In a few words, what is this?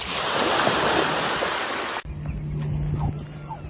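surf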